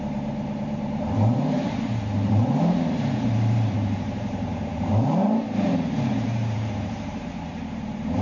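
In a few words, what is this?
car exhaust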